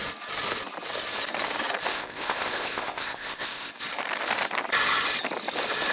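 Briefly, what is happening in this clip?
A turning tool cutting into a large log spinning on a big wood lathe.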